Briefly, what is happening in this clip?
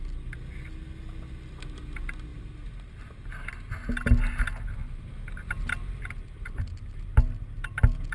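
Toyota 4Runner crawling up a rutted dirt trail: a low engine rumble under irregular clunks, knocks and crunches as the tyres and suspension work over dirt and rock.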